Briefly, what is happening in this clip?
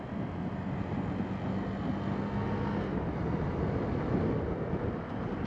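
Kawasaki KLX125's single-cylinder engine running on the move, its note stepping up and down in pitch, under a steady rush of wind on the helmet-mounted microphone.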